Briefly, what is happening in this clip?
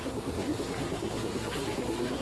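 A machine motor running with a steady, engine-like drone that pulses quickly.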